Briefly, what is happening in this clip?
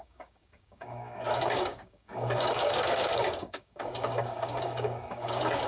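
Singer Heavy Duty 4452 sewing machine doing a zigzag stitch over a frayed fabric edge. A couple of clicks come first.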